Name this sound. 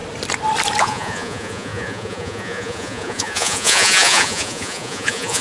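fish splashing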